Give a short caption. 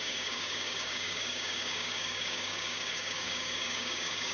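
Cormak ZX 7045 mill-drill running steadily as a twist drill bores holes in an aluminium plate, a continuous motor and spindle whine.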